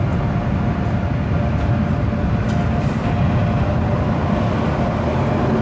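Storm wind and rain: a steady, low rumbling roar.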